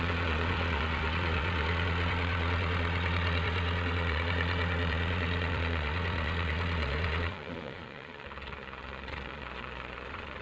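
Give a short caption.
Powertrac Euro 55 tractor's diesel engine running steadily with a low drone as it drives a rotavator through a flooded paddy field.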